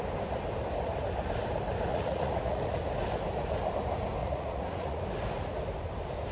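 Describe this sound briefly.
Freight cars of a long train, including tank cars, covered hoppers and autorack cars, rolling past with a steady rumble and rattle of steel wheels on rail and a light clickety-clack.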